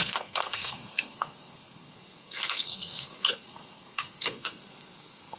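A series of sharp clicks and knocks from a fishing rod and reel being handled, with a hiss lasting about a second near the middle.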